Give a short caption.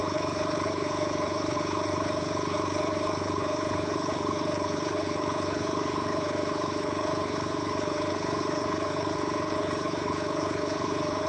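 Vacuum pump running steadily while it holds the chamber under vacuum: a constant, even motor hum made of several fixed tones.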